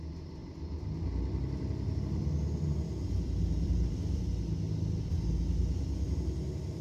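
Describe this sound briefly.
Mercedes-Benz Citaro O530 city bus diesel engine rumbling, heard from inside the bus.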